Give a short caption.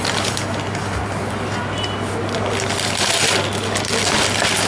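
Packaging crinkling and rustling in irregular bursts as an extension cord is unboxed and handled, over a steady low hum.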